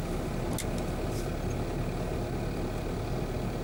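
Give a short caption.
A moving car's steady engine and tyre rumble, with a few brief sharp clicks scattered through it.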